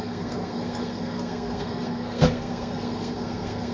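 Steady low hum of room background noise, with a few faint ticks and one short thump about two seconds in.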